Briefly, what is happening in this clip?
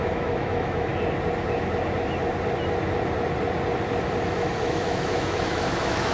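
Diesel-electric locomotive idling steadily, a low engine drone with a steady hum.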